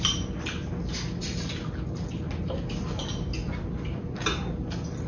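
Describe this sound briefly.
Scattered light clinks and taps of spoons and bowls during a meal, over a low steady room hum.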